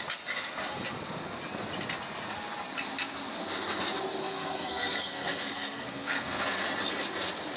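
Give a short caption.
Bombardier Flexity 2 tram passing close by, with the running noise of its steel wheels on the rails and repeated sharp clicks as they cross the track joints and points.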